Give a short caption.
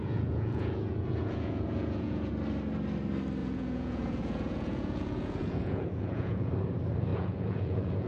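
Radial piston engines of WWII-era propeller warplanes flying past low in a steady, loud drone. As each passes overhead, the sound sweeps down and back up with a whooshing, phasing sound.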